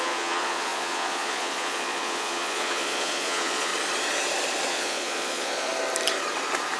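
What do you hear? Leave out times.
Steady background traffic noise.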